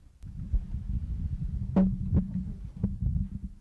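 Handling noise from a handheld microphone as its holder kneels down with it: a loud low rumbling and rubbing, with several knocks, the loudest about two seconds in.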